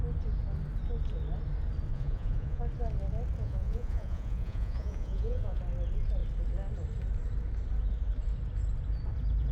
all the mornings of the ... - may 29 2013 wed